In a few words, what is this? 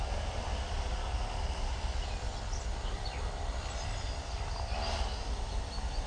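outdoor ambience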